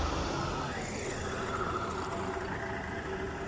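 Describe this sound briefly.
City buses and trolleybuses in street traffic at a kerbside stop, running steadily, cut together from several clips.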